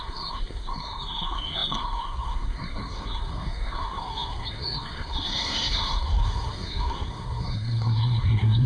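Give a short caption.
Savanna birds calling.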